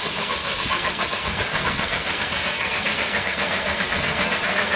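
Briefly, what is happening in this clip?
Steam locomotive working a train toward the listener.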